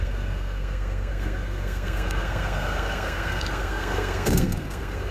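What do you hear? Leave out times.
Chevrolet C4500 truck's 6.6-litre turbo-diesel V8 idling steadily, with a few clunks from the cab door and panels being handled.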